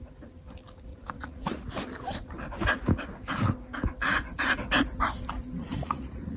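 Keeshond panting close to the microphone: a run of quick breaths, about two or three a second, starting about half a second in and fading out near the end, with a couple of soft low bumps in the middle.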